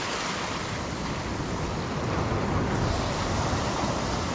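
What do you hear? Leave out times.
Ocean surf breaking and washing around a kayak as it is paddled out through the whitewater: a steady rush of water that swells and eases, with wind on the microphone.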